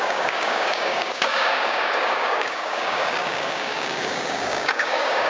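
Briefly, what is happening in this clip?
Skateboard wheels rolling on a smooth concrete floor, a steady rushing noise, with two sharp clacks of the board.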